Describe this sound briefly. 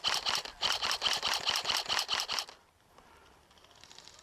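G&G M4 airsoft electric rifle firing full-auto.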